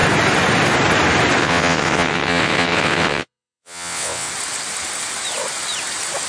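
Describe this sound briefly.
Overflow water from a reservoir's spillway rushing over rocks and brush as a steady loud rush.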